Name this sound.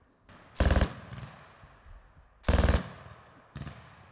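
machine gun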